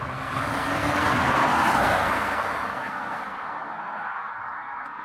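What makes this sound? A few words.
sports car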